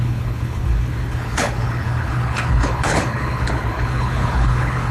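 A gas pump hums steadily while its fuel nozzle is handled: one sharp metal clack a little past a second in, then a short rattle of clanks near four seconds as the nozzle is hung back on the pump.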